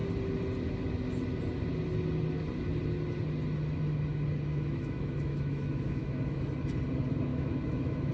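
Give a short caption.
Boeing 737-800 cabin noise during taxi, heard from a window seat over the wing: the steady rumble of the CFM56-7B engines at taxi power.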